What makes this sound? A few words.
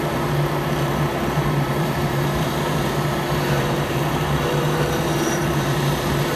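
wood lathe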